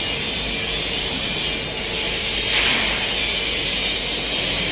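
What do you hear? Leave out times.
Industrial conveyor-belt microwave dryer running: a steady hiss with a faint steady hum underneath, swelling briefly a few times.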